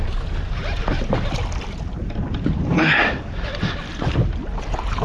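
Fishing reel being cranked while fighting a fish, with scattered faint ticks over a steady low wind rumble on the microphone. A short grunt or exhalation from the angler comes at the start and again about three seconds in.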